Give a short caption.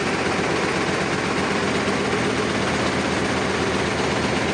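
Cotton comber machines running: a loud, steady mechanical din that does not change.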